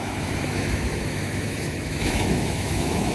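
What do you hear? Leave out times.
Ocean surf breaking and washing up the beach, with wind buffeting the microphone in a steady low rumble.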